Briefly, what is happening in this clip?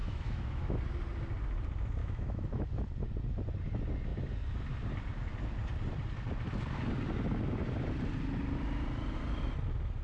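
Steady wind buffeting the microphone of a riding motorcycle, with the bike's engine and road noise running underneath.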